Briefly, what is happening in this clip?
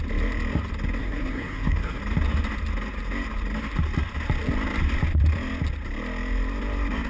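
Dirt bike engine running and revving up and down on a rough trail, with sharp thumps from bumps.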